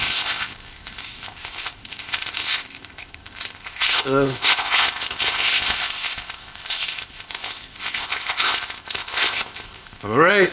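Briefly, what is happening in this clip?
Foil wrappers of 2017-18 Donruss basketball card packs being torn open and crinkled by hand, in repeated irregular bursts of rustling.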